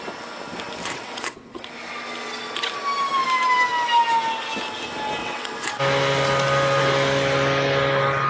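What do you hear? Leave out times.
A passing engine whose whine falls steadily in pitch.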